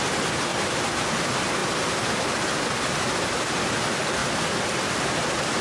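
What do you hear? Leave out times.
Rushing water of a rocky stream tumbling over boulders, a steady hiss.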